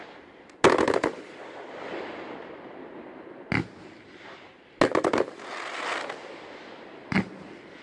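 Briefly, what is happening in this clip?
Aerial fireworks display: shell bursts go off as sharp bangs, some single and some in rapid clusters of four or five, with a continuous crackling between them.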